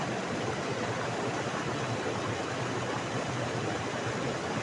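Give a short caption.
A stream flowing, with a steady, even rush of running water.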